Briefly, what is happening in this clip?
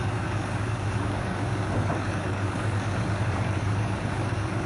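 Grab lorry's diesel engine running steadily, driving the hydraulic crane and grab bucket as it loads soil.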